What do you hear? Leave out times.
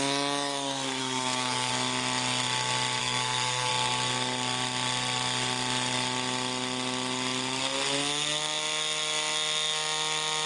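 Portable fire pump engine running hard at high revs.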